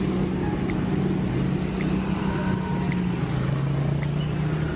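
A motor vehicle's engine running close by over steady roadside traffic noise, its pitch shifting a little as it goes, with a faint sharp tick about once a second.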